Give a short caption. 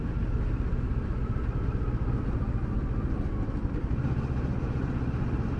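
A Kawasaki Versys 650's parallel-twin engine running steadily as the motorcycle is ridden at road speed, heard from the bike itself.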